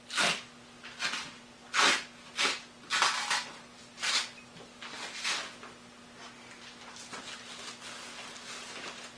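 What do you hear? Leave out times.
Rustling of a soft white protective sheet being slid off a flat-panel display's screen: a string of short swishes.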